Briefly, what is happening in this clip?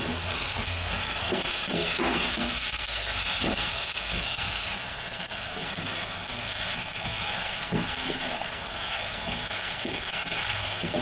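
Sliced red onions sizzling in hot cooking oil in a pan.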